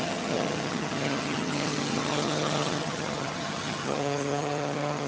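Road traffic: a motor vehicle's engine running with its pitch shifting several times and rising quickly about three and a half seconds in, over a steady hum of traffic.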